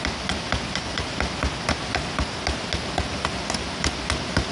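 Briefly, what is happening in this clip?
A Tosa double-bevel nata (Japanese hatchet-machete) chopping into a green branch resting on a wooden block.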